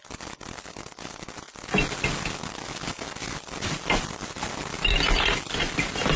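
Hard things, glass among them, being handled and knocked together: a run of irregular knocks and clinks that starts about one and a half seconds in after a faint hiss.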